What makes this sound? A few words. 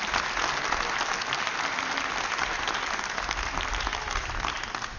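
applause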